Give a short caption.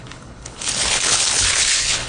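Card-pack wrappers crinkling as they are handled, in two stretches.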